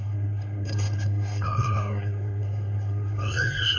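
Persian kittens mewing: two short high-pitched mews, the first falling in pitch about halfway through and the second rising then falling near the end, over a steady low hum.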